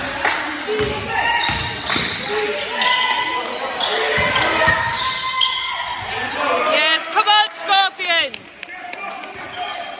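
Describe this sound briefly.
Basketball bouncing on a wooden sports-hall floor, repeated knocks echoing in the large hall, under indistinct voices from players and spectators.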